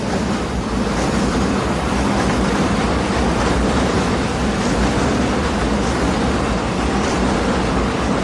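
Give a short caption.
Train running.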